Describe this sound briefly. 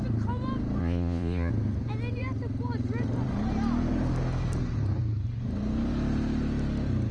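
Four-wheeler (ATV) engine revving under load on a hill climb, its pitch rising and falling repeatedly as the throttle is worked.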